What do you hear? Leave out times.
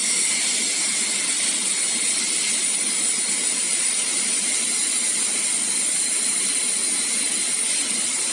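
Handheld fiber laser welder working.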